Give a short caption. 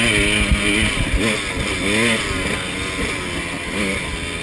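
KTM 200 XC two-stroke dirt bike engine revving up and down under hard riding, its pitch rising and falling constantly. Frequent sharp knocks cut through as the bike bounces over the rough trail.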